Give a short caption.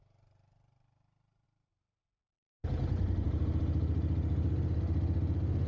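Honda X-ADV's 745 cc parallel-twin engine running under way, accelerating, loud and steady.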